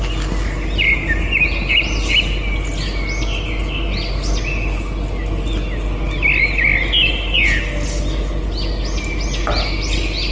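Silicone spatula scraping and squeaking against the bottom of a nonstick pot while stirring scrambled eggs, in runs of quick squeaks, with two light knocks near the end.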